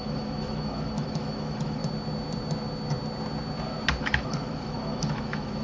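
Computer keyboard and mouse clicks: scattered single clicks, with a quick cluster of louder ones about three and a half seconds in, over a steady low hum.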